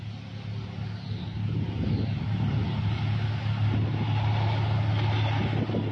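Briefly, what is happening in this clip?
Diesel locomotive approaching at the head of a container freight train, its engine's steady low drone growing louder as it nears.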